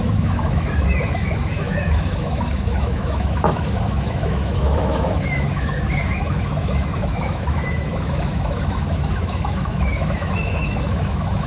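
Steady trickling water, with a few faint high chirps and one sharp click about three seconds in.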